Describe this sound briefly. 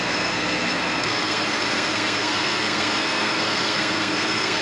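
John Deere combine harvester running, a loud, steady drone with a constant whine in it.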